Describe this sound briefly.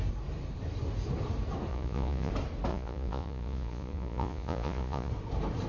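Passenger train running on the rails, heard from inside the coach: a loud, steady rumble of wheels on track with frequent clicks and rattles, and a few brief high squeaks from the wheels.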